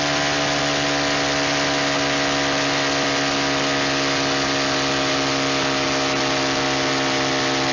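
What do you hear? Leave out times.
2014 Honda Grom's 125cc single-cylinder four-stroke engine running loud through a Yoshimura full exhaust system, heard right beside the muffler while riding at a steady speed.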